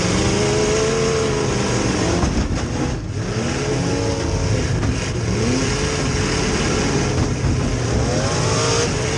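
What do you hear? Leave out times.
V8 demolition derby car engine running hard, revving up and falling back again and again as the car manoeuvres, heard loud and close from inside the stripped car.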